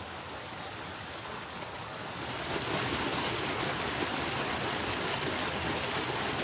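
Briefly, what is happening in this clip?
Mountain stream rushing over rocks in a steady rush of water.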